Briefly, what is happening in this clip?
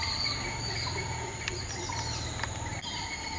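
Birds chirping and twittering in bursts over a steady, high-pitched insect drone.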